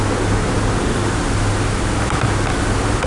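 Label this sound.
computer mouse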